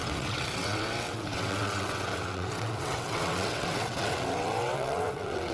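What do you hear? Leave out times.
Several demolition-derby trucks' engines running hard, revving up and down, some rising and falling in pitch, with scattered knocks of the trucks hitting one another.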